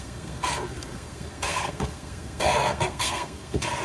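Felt-tip marker drawing short, quick strokes on paper, a faint scratch with each line, about six strokes in all.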